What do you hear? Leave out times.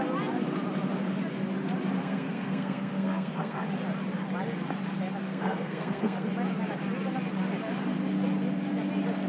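Cicadas buzzing steadily in the trees, a high, finely pulsing drone, over a low steady hum and faint voices of people around.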